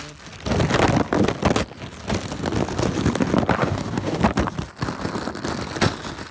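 Plastic accessory bag from a TV box crinkling and crackling loudly as it is handled and pulled open, with sharper crackles at several points.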